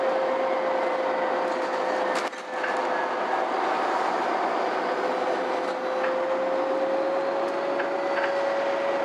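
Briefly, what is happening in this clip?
Ride inside a MAN Lion's City G articulated city bus: steady running and road noise with a constant whine that drifts slightly in pitch.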